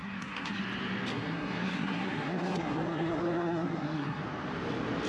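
Steady motor-vehicle engine and road noise that swells slightly in the middle, with a few faint clicks of a metal pick working against plastic trim.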